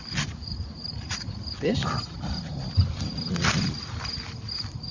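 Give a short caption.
Two Great Pyrenees puppies play-fighting: paws and bodies scuffing and scratching on woven landscape fabric.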